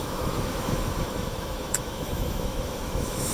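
Golf cart driving along: a steady running noise of motor, tyres and air, with a faint steady hum and one small tick about halfway through.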